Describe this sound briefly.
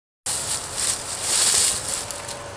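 Dry fallen leaves rustling and crunching under bodies shifting and lying down on the forest floor, after a brief cut to silence.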